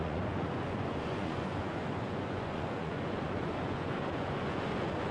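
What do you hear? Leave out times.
Rough winter Sea of Japan surf breaking over a rocky shore.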